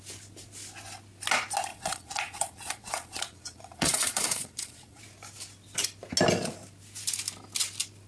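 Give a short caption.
Scattered light clicks and knocks of a kitchen utensil against a pot and a baking tray as sliced potatoes are handled and spread out, over a faint steady low hum.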